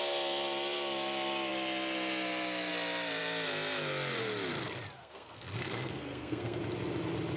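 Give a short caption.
Pro stock pulling trucks' V8 engines at full throttle under load.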